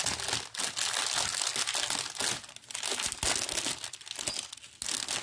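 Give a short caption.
Plastic packaging of a diamond painting kit crinkling and crackling as it is handled and opened, on and off with brief pauses.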